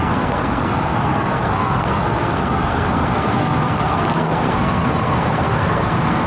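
Steady road traffic noise, with a couple of faint ticks about three and a half seconds in.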